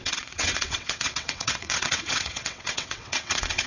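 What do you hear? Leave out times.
Ground fireworks going off.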